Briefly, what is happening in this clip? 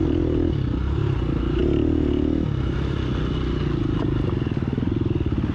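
Off-road racing motorcycle engine running hard and continuously, with occasional knocks and rattles from the bike over rough ground.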